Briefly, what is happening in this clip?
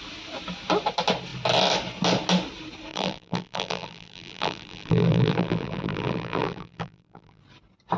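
PVC pipe fittings handled and pushed together by hand.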